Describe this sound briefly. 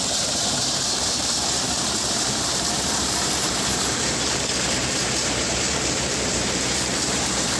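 Combine harvester running while cutting a standing grain crop: a steady engine hum under a loud, even mechanical hiss.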